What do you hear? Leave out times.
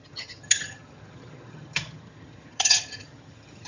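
Metal spoon scraping and clinking against a stainless steel bowl in scattered separate strokes as crushed garlic is scraped into it, the bowl ringing briefly after some of the hits.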